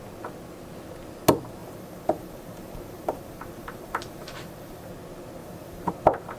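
Metal parts of a Toro reel mower's clutch and gear assembly clicking and knocking as they are handled and pulled apart by hand. A sharp click a little under one and a half seconds in is the loudest, with lighter, scattered clicks after it.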